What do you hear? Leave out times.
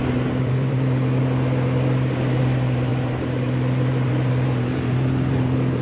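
Aerobatic airplane's piston engine and propeller heard from inside the cockpit: a loud, steady drone at an unchanging pitch.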